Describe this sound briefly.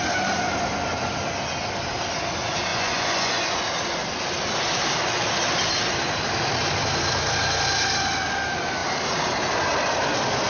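A freight train of hopper cars rolling past.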